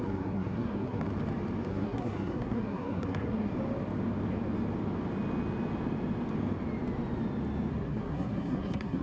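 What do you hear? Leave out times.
Alexander ALX300 bus with a Voith automatic gearbox heard from inside the saloon: a steady engine drone under the gearbox's high, hoover-like whine. The whine falls in pitch as the bus slows.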